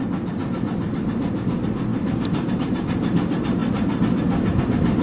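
A ship's engine running steadily, an even low hum heard on board.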